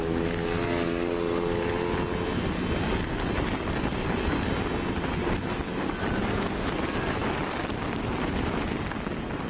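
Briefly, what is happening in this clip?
Motorcycle engine running under way, with wind rushing over the microphone.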